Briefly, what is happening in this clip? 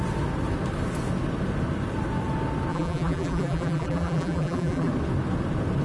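Car engine and road noise heard from inside the cabin of a moving car, a steady low rumble with a faint whine.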